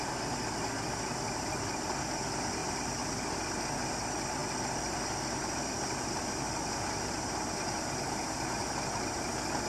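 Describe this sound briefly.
Scania R480 truck's straight-six diesel engine running steadily while its Multilift hook-lift arm is worked hydraulically.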